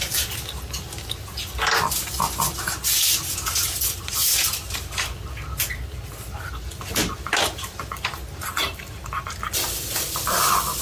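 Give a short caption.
Long-haired Chihuahua eating chopped cooked beef from a raised bowl.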